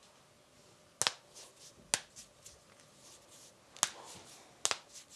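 Knuckles of interlaced fingers cracking: a series of sharp pops, the four loudest coming about a second apart, with fainter ones between.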